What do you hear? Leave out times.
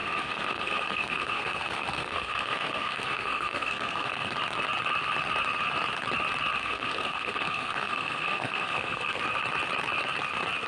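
Steady rain falling, a dense crackling patter of drops, over a steady high-pitched drone.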